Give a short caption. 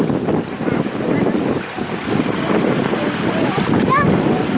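Wind buffeting the microphone, with small waves lapping at the shore of a lake.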